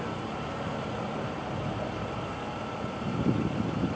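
Steady outdoor background noise with a low vehicle-like hum, with a few faint voice-like sounds near the end.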